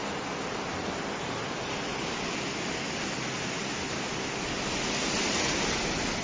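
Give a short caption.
Ocean surf washing on a beach.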